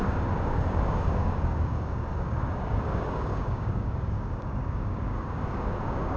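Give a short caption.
Road traffic crossing a bridge overhead: a steady low rumble.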